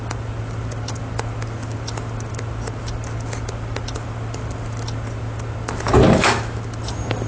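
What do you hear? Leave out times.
Typing on a laptop keyboard: a stream of soft, uneven clicks over a steady low hum.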